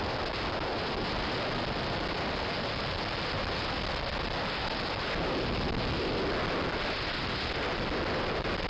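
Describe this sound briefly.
Steady wind rush on the microphone of a motorcycle riding at highway speed, with the bike's running noise beneath it.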